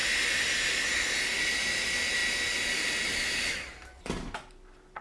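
Handheld hair dryer blowing on a fresh coat of airbrushed acrylic paint to dry it: a steady rushing with a thin high whine, switched off a little under four seconds in. A couple of light knocks follow.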